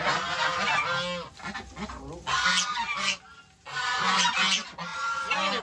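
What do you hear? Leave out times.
Several white domestic geese honking again and again, their calls overlapping.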